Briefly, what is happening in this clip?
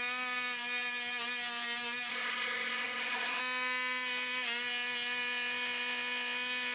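Lionel 1065 locomotive's electric motor running steadily on transformer power.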